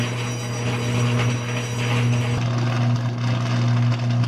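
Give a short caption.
High-voltage electrical arc burning on a utility pole's insulators.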